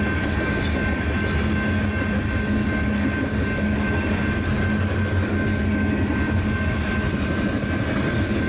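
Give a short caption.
Loaded coal train's gondola cars rolling steadily past, a continuous rumble of steel wheels on rail with rapid clickety-clack over the joints and a thin steady high tone running over it.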